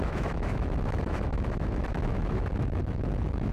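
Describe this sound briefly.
Motorcycle running at speed, a steady low rumble with wind buffeting the microphone.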